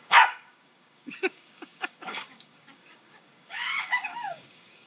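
Small dog barking and yipping in short bursts as it lunges at the spray from a garden hose. The loudest bark comes about half a second in, and a run of higher, pitch-bending yips follows about four seconds in.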